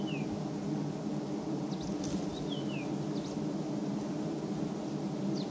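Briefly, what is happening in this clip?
Steady hum of many wild honeybees buzzing around their open comb.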